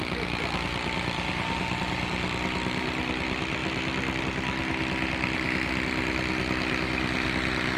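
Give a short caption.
Garden pulling tractor's engine running hard under load as it drags a weight-transfer sled down a dirt track.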